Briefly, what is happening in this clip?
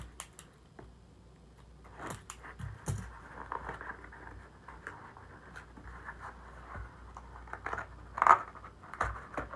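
A small cardboard shipping box being handled and opened by hand: scattered clicks and taps, with scraping and crinkling of cardboard and packaging.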